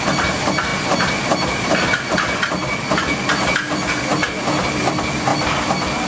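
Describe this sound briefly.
Loud, steady factory-floor machinery noise from radiator seam welding machines: dense crackling and hiss under a steady high whine.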